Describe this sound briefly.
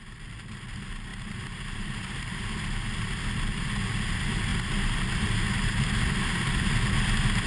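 Wind and airflow rushing over a camera mounted on a Cessna 172RG's tail during the landing and rollout, with a strong low rumble beneath.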